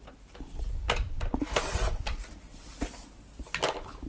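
A strip of paper cut on a paper trimmer: a few light clicks as the paper is set in place, then the blade drawn through the paper for about a second, and a few more clicks near the end.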